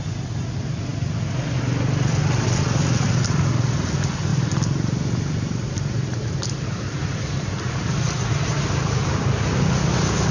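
Steady low rumble with a hiss over it, and a few faint clicks.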